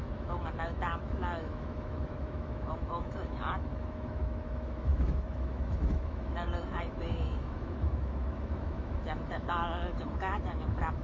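Car interior noise at highway speed: a steady low rumble of road and engine, with voices talking briefly now and then.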